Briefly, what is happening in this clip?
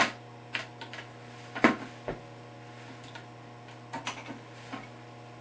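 Hard plastic toilet-seat and hinge parts clicking and clacking against the seat and the porcelain bowl as the seat is fitted.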